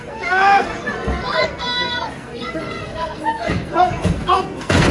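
Voices shouting around a wrestling ring, then, about four and a half seconds in, a loud heavy thud with a short boom as a body hits the ring canvas.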